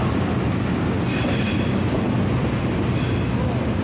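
Double-stack intermodal freight cars rolling past with a steady rumble of wheels on rail. A brief high-pitched wheel squeal comes about a second in, and a fainter one near three seconds.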